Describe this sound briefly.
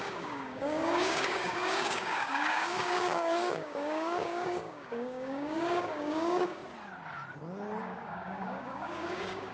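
Toyota Supra drift car's engine revving hard in repeated quick surges, the revs climbing and dropping again and again as it drifts, with tyres squealing under a haze of noise.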